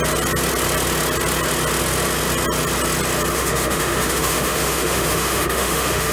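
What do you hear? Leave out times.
Small firewood processor's engine running steadily.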